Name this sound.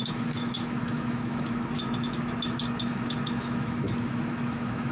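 parts handling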